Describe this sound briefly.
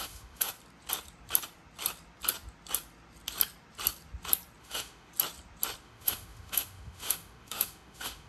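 Hand-twisted pepper grinder grinding pepper onto the fish.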